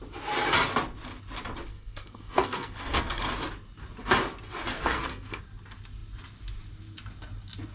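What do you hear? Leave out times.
Metal grill drawer of a Rinnai gas stove's built-in grill being handled and slid shut over bread on its wire rack.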